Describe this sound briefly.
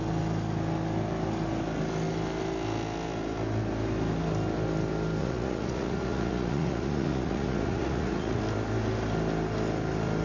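Motorboat engine of a coaching launch running steadily at speed while pacing a rowing shell, with water noise.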